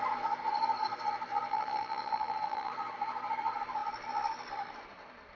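Milling machine running, a small end mill cutting into a metal workpiece with a steady whine; the sound dies away near the end as the spindle stops.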